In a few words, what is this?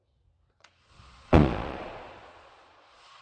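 car door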